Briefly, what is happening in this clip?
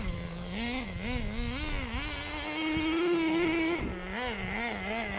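Traxxas Nitro Slash RC truck's small nitro two-stroke engine, a high buzzing note that rises and falls as the throttle is worked. It drops back to a steady idle several times.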